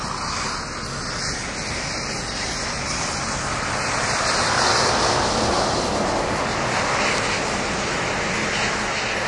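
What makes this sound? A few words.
wind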